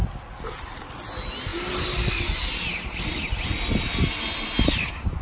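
Power drill driving screws to fix a strap hinge to a wooden gate. The motor whine starts about half a second in, rises and falls in pitch as the trigger is worked, and stops near the end.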